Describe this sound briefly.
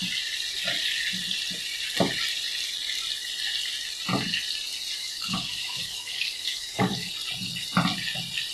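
Breaded chicken bites shallow-frying in hot oil in a nonstick pan: a steady sizzle, with frequent light taps and clicks as a wooden spatula and a metal utensil turn the pieces over.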